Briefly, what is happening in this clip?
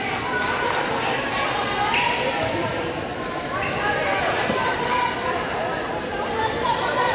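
Volleyball game sound echoing in a large gym: several players' voices calling out and chatting, with ball hits and footfalls on the hardwood court during a rally.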